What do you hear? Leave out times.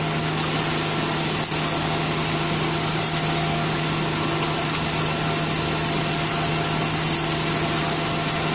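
Concrete mixer truck running steadily while it discharges concrete down its chute, a constant hum that holds one pitch without change.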